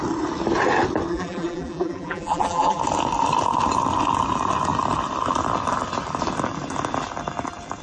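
Coffee being stirred with a spoon in a ceramic mug: liquid swirling with small spoon clinks, after a short burst about half a second in, fading near the end.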